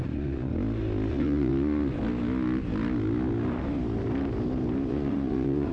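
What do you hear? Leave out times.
KTM 250 enduro motorcycle engine ridden hard, its pitch rising and falling again and again as the rider revs up, shifts and backs off between corners and jumps.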